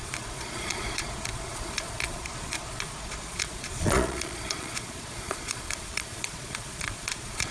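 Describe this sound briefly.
A young rabbit chewing hay: faint, quick, irregular crunching clicks.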